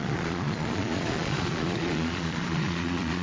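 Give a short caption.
Engines of several racing quads (ATVs) running together on the track, loud and continuous.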